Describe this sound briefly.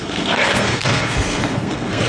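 A cardboard shipping box being handled on a wooden table: a few light knocks.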